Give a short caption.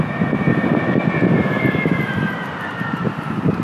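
Jet engines of a large military transport aircraft flying low.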